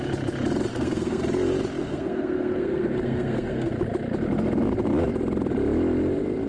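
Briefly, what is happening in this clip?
Dirt bike engine running hard, its pitch rising and falling over and over as the throttle is worked along a twisting trail, with some rattling from the bike over rough ground.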